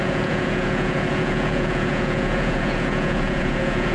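Steady mechanical drone with a few constant humming tones, from a large ship's engines and ventilation heard out on deck.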